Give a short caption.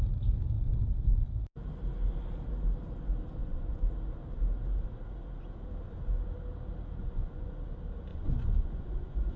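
Steady low road and engine rumble inside a moving car, picked up by a dashcam.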